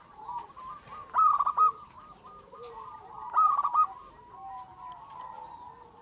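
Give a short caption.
Zebra dove (perkutut) singing its rapid, stuttering trilled coo.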